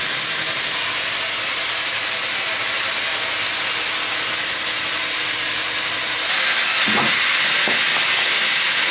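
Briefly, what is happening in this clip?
Sawmill band saw headrig cutting a large log on its carriage: a steady rushing noise of the blade through the wood.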